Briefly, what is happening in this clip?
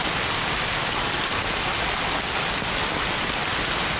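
Heavy rain falling steadily, with many sharp drop ticks scattered through it.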